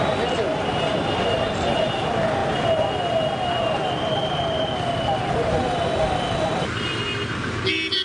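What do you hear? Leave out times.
Busy street ambience: vehicles running and several horns tooting, over indistinct chatter of a crowd. The sound breaks off briefly at a few edit cuts.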